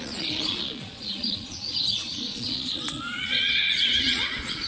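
A horse whinnying about three seconds in: one wavering call that rises in pitch and holds for over a second.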